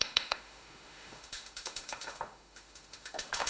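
A few light clinks against a stainless steel pan, then a rapid run of small ticks from about one and a half seconds in, getting louder toward the end.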